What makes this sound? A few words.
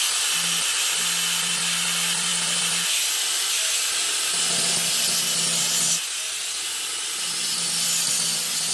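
angle grinder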